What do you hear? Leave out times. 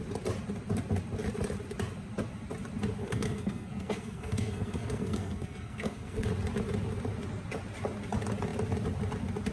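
Boiled potatoes knocking and sloshing inside a lidded plastic bowl as it is shaken to mix in the spices, with irregular clicks and knocks over a steady low hum.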